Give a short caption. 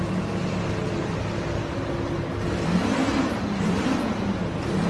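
Heavy diesel engines of a tow machine and a loaded Peterbilt log truck working under load as the truck is dragged through deep mud.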